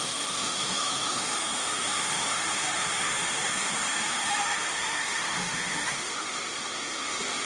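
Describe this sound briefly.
Large belt-driven sawmill band saw running steadily and cutting through a wooden slab: a dense, even rush of noise with a constant high whine.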